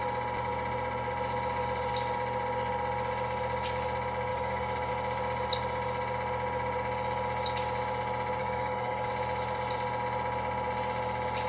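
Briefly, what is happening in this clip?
8mm film projector running, a steady motor hum made of several even tones.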